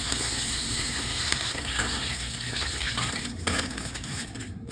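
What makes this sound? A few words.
frying steak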